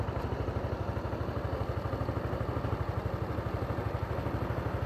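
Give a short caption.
Honda SES 125 Dylan scooter's 125 cc four-stroke single-cylinder engine idling steadily.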